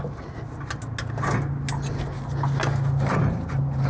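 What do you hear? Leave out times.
Gloved hands working a rubber intake boot loose from a motorhome's metal air filter housing: scattered clicks, knocks and rubbing, over a steady low hum.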